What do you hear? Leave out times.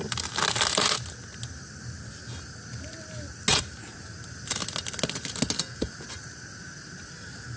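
Long iron bar striking and prying at the soil and roots around a tree stump.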